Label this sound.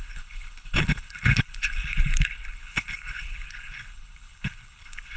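skis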